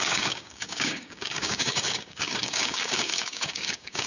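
Clear plastic zip-lock bags crinkling and rustling as they are handled, with irregular short clicks.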